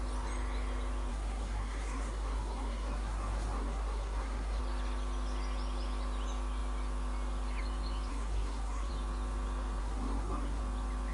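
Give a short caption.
Steady electrical hum from the nest camera's audio feed, with faint short bird chirps scattered through it.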